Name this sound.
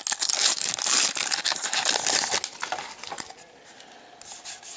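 card pack wrapper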